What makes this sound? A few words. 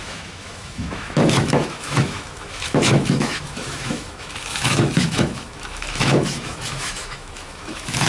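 pots and pans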